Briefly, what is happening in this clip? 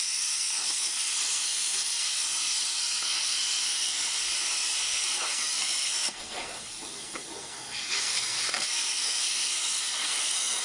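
Plasma cutter hissing steadily as it cuts through the rusted steel of an old truck.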